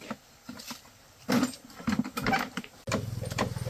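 Scattered clicks and knocks of a metal toolbox and tools being handled. From about three seconds in, a small motorbike engine runs steadily with a fast, even putter.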